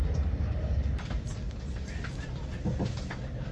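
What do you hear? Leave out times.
Passenger train running at speed, a steady low rumble of wheels and carriage heard from inside the coach, with a few faint clicks and knocks.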